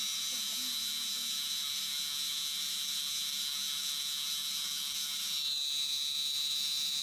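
Permanent-makeup tattoo pen machine running steadily with a high-pitched whine over a low hum as it tattoos the eyebrows.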